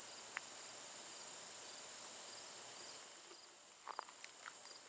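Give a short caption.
Insects trilling in a steady high-pitched chorus.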